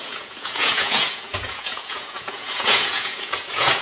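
Rustling and crinkling of black fabric and packaging being pulled out and handled by hand, in a series of short swishes.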